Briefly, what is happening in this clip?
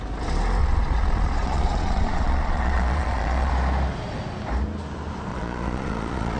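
Heavy trucks driving past on a wet road.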